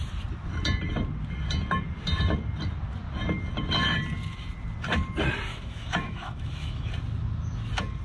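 Irregular sharp metal clanks and clinks, several with a short ringing tone, from handling a heavy steel brake rotor and its bolts as it goes onto the truck's front hub, over a steady low rumble.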